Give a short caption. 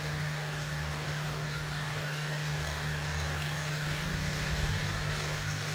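G-scale model trains running with a steady low hum and a constant drone, with no distinct clicks or breaks.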